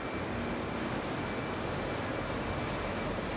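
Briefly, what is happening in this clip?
Steady noise of car engines running as cars move out, with no single car passing by clearly.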